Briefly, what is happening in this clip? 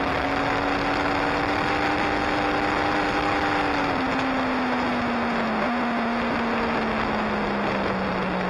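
A 2016 Yamaha R1's crossplane inline-four engine running hard on a track lap.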